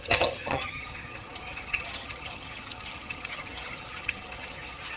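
Battered green bean bundles frying in hot oil in a skillet, a steady sizzle with scattered crackles. A few knocks in the first second.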